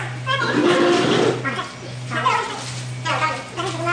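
Several people talking indistinctly over a steady low hum; the loudest voice comes about a second in.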